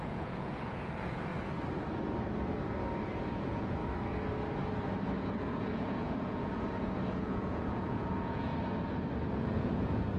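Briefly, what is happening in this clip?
Airbus A380 jet engines running steadily as the airliner taxis.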